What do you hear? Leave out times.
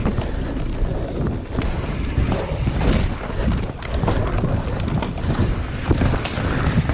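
Wind buffeting the action camera's microphone while a mountain bike descends a rough dirt trail at speed, tyres rolling and skidding on loose dirt and the bike clattering over bumps and rocks, with frequent sharp knocks throughout.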